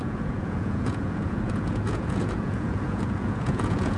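Fiat Tempra station wagon driving at highway speed, heard from inside the cabin: a steady, low rumble of engine and road noise.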